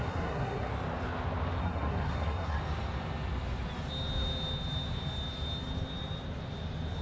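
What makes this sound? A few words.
wind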